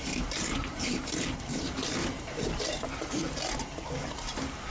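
Kitchen scissors snipping through the belly skin of a tiger pufferfish: an irregular run of short, sharp cuts, about two or three a second.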